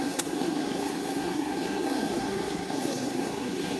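Steady drone of an engine running, unchanging throughout, with a single faint click about half a second in.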